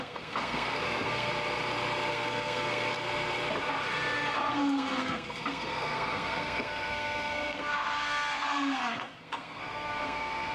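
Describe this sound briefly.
Challenge EH3A three-head paper drill running, its motor giving a steady whirring hum with high, even tones.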